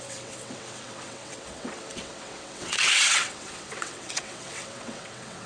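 A brief rustling swish about two and a half seconds in, lasting about half a second, with a few faint clicks before and after it, over a low steady hum.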